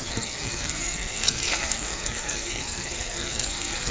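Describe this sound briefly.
A steady high-pitched insect drone over a faint hiss.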